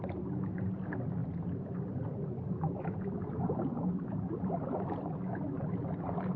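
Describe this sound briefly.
Steady low underwater rumble of tank water, with small bubbling and gurgling pops all through.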